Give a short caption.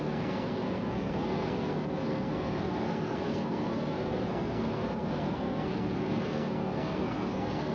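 A boat engine drones steadily, with wind on the microphone.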